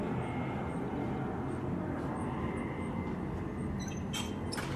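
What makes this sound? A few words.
rumble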